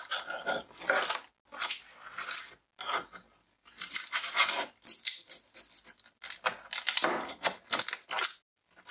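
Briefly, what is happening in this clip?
A flat metal blade scraping and prising old veneer off a wooden tabletop: the loose, damaged veneer being lifted away and the old glue scraped off the groundwork underneath.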